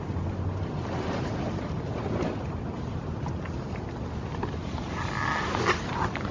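Steady wind rumble on the microphone, with scattered crunching and rustling as a goat noses and nibbles in straw bedding. A brief higher-pitched squeak sounds about five and a half seconds in.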